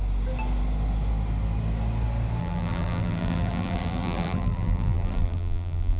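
Truck engine running, heard from inside the cab while driving. Its pitch climbs over a couple of seconds as the truck speeds up, then drops back about four and a half seconds in.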